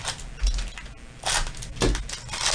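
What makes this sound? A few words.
pack wrapper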